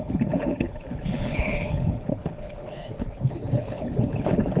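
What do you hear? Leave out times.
Underwater sound of scuba divers breathing.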